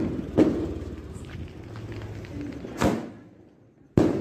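Firecrackers going off: three sharp bangs, about half a second in, about three seconds in and near the end, each fading away after.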